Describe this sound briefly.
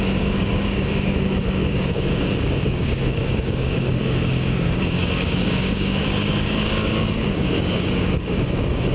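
Motorcycle engine running at road speed under heavy wind rush on a bike-mounted camera's microphone.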